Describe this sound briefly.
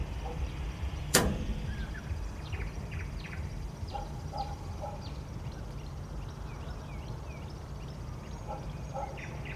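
Night-time outdoor ambience.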